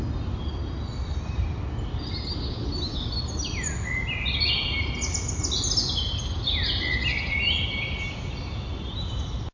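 Birds calling: a run of quick, high chirps and whistles, some sliding down in pitch, over a low steady rumble of background noise. Everything cuts off abruptly near the end.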